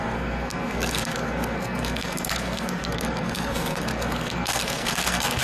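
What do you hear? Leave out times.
Crinkling and crackling of a thin clear plastic resealable bag being handled and pulled open.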